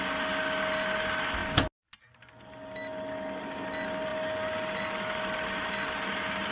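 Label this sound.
sound effect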